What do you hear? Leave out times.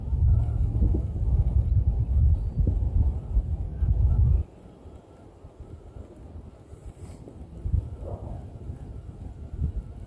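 Wind buffeting the phone microphone in gusts as a low rumble.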